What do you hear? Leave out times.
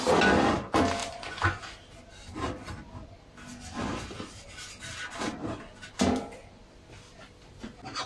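Metal oven tray being handled and set down on a gas hob's pan supports.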